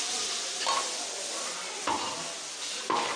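Meatballs sizzling as they are stir-fried in a large wok, with a metal wok shovel scraping through them and clanking against the wok three times, about a second apart.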